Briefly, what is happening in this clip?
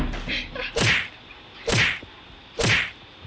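Blows of a beating behind a closed door: one heavy thump.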